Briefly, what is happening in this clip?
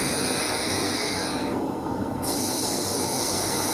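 Slow, deep breathing through one nostril in alternate-nostril breathing (nadi shodhana pranayama), a soft hiss of air.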